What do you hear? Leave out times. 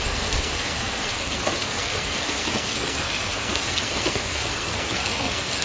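Heavy rain heard from inside a small shelter: a steady hiss with many single drops ticking.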